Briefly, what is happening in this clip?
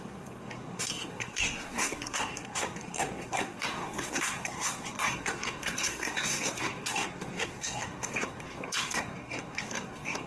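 Close-miked chewing and wet mouth smacks from a mouthful of spicy marinated-crab bibimbap, a dense run of short clicks, with occasional light taps of chopsticks against ceramic bowls.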